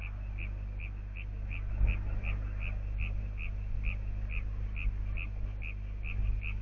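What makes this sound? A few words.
animal call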